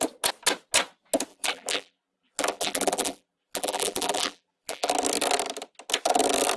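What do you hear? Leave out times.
Small magnetic balls snapping together in sharp single clicks.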